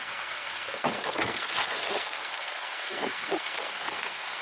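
Water spraying and splashing down onto a reservoir's surface: a steady, rain-like hiss with a run of sharper splashes from about half a second in until near the end.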